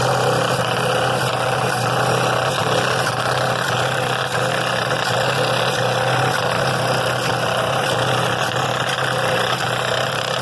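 Scroll saw running steadily, its blade cutting through a walnut blank along a pattern line, with a constant low motor hum under the cutting noise.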